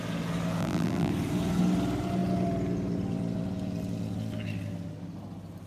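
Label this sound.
truck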